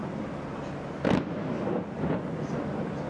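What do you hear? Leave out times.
Aerial fireworks going off.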